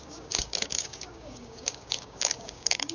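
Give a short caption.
Wrapper being peeled and torn off a toy ball by hand: irregular crinkling and tearing crackles.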